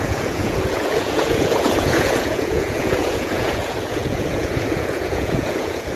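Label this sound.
sea waves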